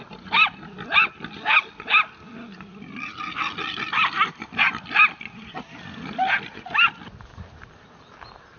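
Animals calling: about a dozen short, high yelps, each rising and falling, over low grunting. The calls stop about three-quarters of the way through.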